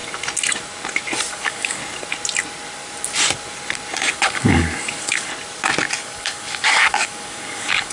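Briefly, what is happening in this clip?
Close-up eating sounds: soft, irregular chewing of grilled salmon and rice, with wooden chopsticks clicking and scraping against the plastic bento tray.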